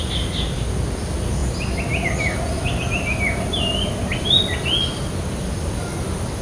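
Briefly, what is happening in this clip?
Trilling shrike-babbler (Pteruthius aenobarbus) singing.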